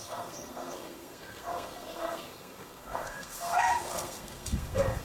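Dog giving a string of short, pitched yelping whines, roughly two a second, the loudest about three and a half seconds in, with a dull thump near the end.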